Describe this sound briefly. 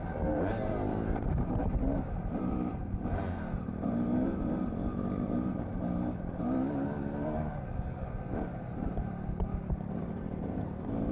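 Kawasaki dirt bike's engine revving up and down as it is ridden, its pitch rising and falling over and over with the throttle and gear changes, with occasional sharp knocks and clatter.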